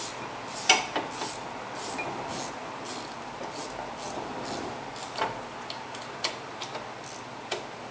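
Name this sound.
ratchet wrench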